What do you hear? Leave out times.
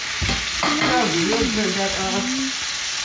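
Seasoned shrimp sizzling as they fry in hot oil in a small skillet.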